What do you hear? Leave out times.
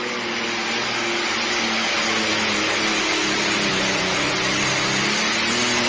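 The diesel engine of a John Deere 4430 pulling tractor running flat out as it hauls the pulling sled. The engine note wavers slightly in pitch and grows louder over the run.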